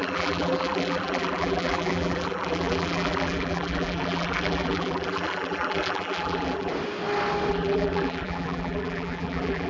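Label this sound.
jet airliner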